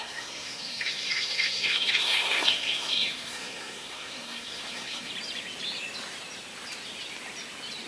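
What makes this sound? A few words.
bird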